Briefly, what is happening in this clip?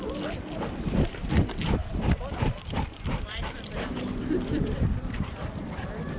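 Rubbing and knocking from a dog-mounted camera.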